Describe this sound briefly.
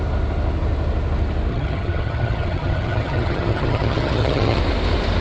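The Volvo F16 470's 16-litre straight-six diesel idling steadily.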